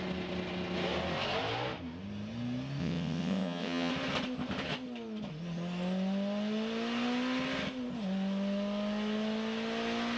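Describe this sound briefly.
Turbocharged Nissan SR20VE inline-four in a 200SX, heard from inside the cabin: idling with a steady low drone and a few light throttle blips.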